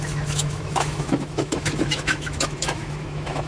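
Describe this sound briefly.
Irregular light clicks and clatters of Oreo biscuits being handled, twisted apart and dropped into a stainless-steel mixer-grinder jar.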